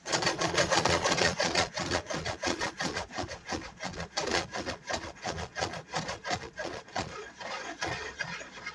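A spoon stirring thick beef stew in a saucepan, scraping through it in quick, repeated strokes that start about half a second in.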